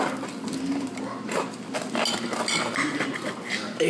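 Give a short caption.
Steel knife and fork clinking and scraping against a ceramic platter while cutting through the crust of a baked calzone, a series of sharp clinks.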